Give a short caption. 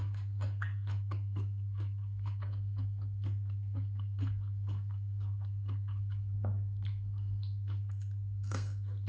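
Close-miked chewing and crunching of raw vegetables eaten with chili paste: many quick wet mouth clicks and crackles.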